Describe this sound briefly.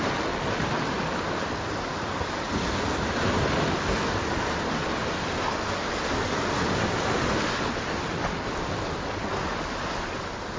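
Small sea waves breaking and washing over the boulders of a rock breakwater: a steady rush of surf that swells and eases, with some wind on the microphone.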